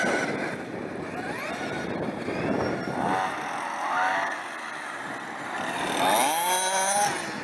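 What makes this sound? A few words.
RC car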